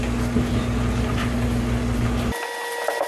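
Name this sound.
hum and clicks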